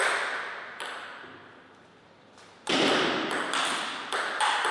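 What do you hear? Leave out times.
Table tennis ball clicking off paddles and the table in several rallies of quick, sharp ticks, with short pauses between points.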